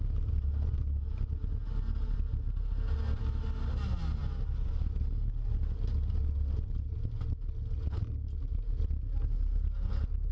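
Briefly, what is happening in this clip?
Heard from inside a demolition derby car: its engine runs loud with a heavy low rumble and rises and falls in pitch as it revs. Knocks and rattles from the car body come through at intervals.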